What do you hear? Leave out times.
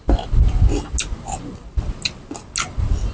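Chewing a mouthful of crunchy unripe green mango close to the microphone: a string of short crunches and wet mouth noises.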